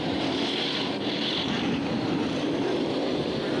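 A pack of BriSCA Formula 1 stock cars' V8 engines racing round a shale oval, several engines running together at a steady level with their pitch wavering as they rise and fall around the track.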